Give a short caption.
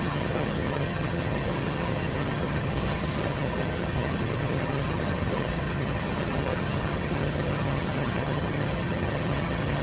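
Freight train of covered hopper cars rolling past close by: a steady, unbroken rumble of steel wheels on the rails, strongest in the low end, with faint steady high tones over it.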